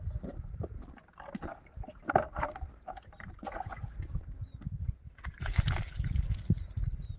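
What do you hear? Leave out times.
Chickens clucking and a rooster crowing.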